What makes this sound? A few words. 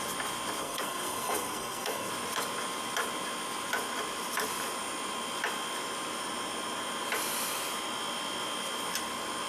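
hands handling wiring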